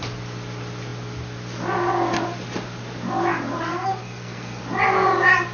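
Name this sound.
cat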